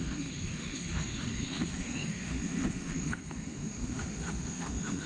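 Outdoor ambience: a steady, high insect drone over a low, uneven rumble, with a few faint bird chirps.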